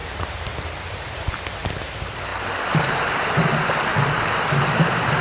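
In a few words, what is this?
creek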